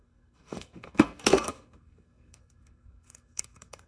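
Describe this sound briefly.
Hands opening mystery toy packaging: scattered spells of crinkling, crackling plastic and small clicks.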